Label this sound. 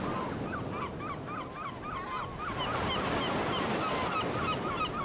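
bird flock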